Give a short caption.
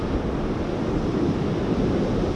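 A large flock of seagulls calling, many overlapping cries over a steady wash of water.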